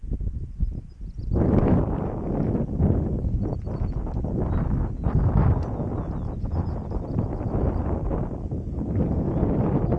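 Wind buffeting the camera's microphone on an exposed grassy hilltop, a rough, gusting rush that gets much louder about one and a half seconds in.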